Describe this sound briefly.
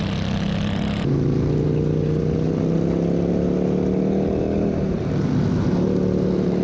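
Racing lawnmower engines running hard, their pitch rising and falling as they accelerate and back off through the turns. The sound changes abruptly several times.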